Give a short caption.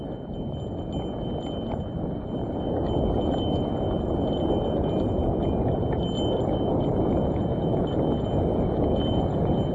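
Hardtail cross-country mountain bike rolling fast down a rocky dirt trail: tyres crunching over rocks and roots, and the bike rattling and clinking over every bump.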